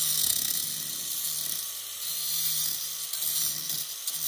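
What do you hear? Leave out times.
Handheld angle grinder dry-cutting a concrete paver, a loud, steady, hissing grind.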